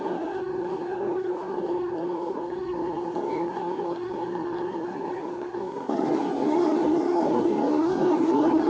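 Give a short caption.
Old car's engine running at a steady speed with a droning whine.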